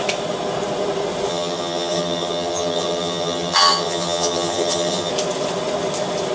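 Kitchen dish or utensil clatter: one sharp clink with a short ring about three seconds in, and a couple of faint ticks near the start, over a steady low hum.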